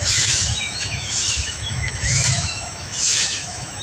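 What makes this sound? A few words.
rustling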